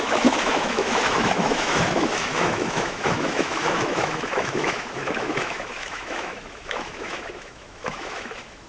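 Lake water splashing and sloshing as a person wades in. The splashing dies down over the last few seconds.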